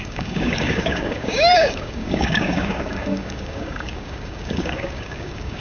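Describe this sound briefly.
Scuba diver breathing through a regulator underwater.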